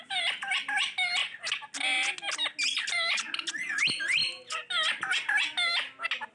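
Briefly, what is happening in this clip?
Male Indian ringneck parakeet calling nonstop: a rapid run of squawks, chirps and quick whistled glides, with snatches of mimicked talking.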